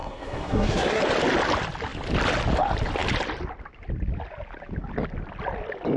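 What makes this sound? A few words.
water splash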